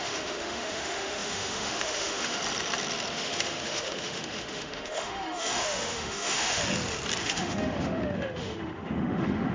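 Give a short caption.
Brushless outrunner motor and 13x4 propeller of an electric foam RC aerobatic plane whining on the ground, the pitch sliding down several times as the throttle is eased off.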